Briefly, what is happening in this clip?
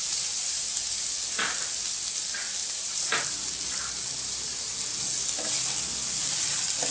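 Chopped green beans, onions and green chillies sizzling in hot oil in a non-stick pan, with a steady hiss. They are being stirred, with scattered short knocks of the utensil against the pan.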